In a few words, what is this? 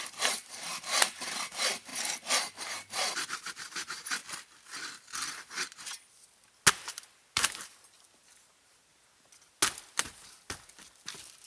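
bow saw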